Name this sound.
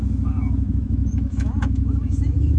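UTV engine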